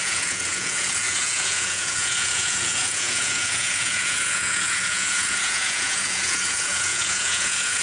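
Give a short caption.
Capsule Plarail Doraemon tram, a two-car wind-up toy train, running around curved plastic track: its clockwork gearbox whirs steadily with a high, even rattle.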